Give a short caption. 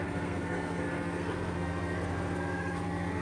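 Diesel railcar heard from the driver's cab, its engine working hard with a rising drive whine as the train accelerates.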